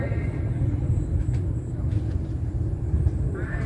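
A low, steady rumble with faint voices in the background; a man's voice starts near the end.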